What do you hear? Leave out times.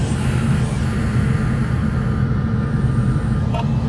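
A steady low hum.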